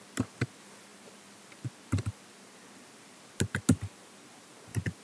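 Slow typing on a computer keyboard: about ten separate key clicks, in small groups of two or three with pauses between them.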